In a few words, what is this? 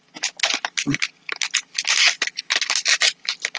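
candy bag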